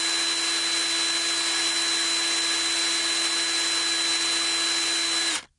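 Electric drill motor running at a steady speed: an even whirring hiss with a steady high whine, which cuts off abruptly near the end.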